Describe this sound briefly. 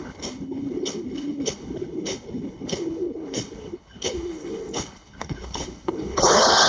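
DeWalt cordless electric chainsaw running at full speed as it cuts into a log.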